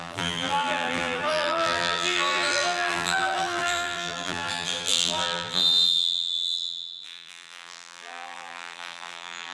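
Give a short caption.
Indoor basketball game in a hall: a ball bouncing and players' voices calling out across the court, with sharp knocks from play.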